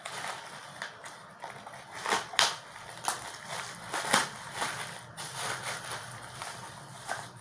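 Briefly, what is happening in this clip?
Plastic packaging and bubble wrap crinkling and rustling as a parcel is cut open and unwrapped by hand, with irregular sharp crackles.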